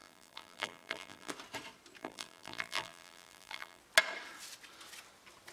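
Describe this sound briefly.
The spare-wheel winch of a Land Rover Discovery 3 being worked free of its mounting by hand.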